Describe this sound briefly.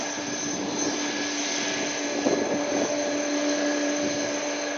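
Airbus A330-900neo's Rolls-Royce Trent 7000 jet engines running at low thrust on the runway: a steady whine over a low hum and a rushing haze, slowly getting louder.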